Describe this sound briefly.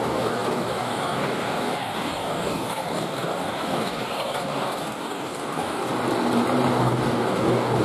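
Postwar Lionel model trains running on three-rail tubular track.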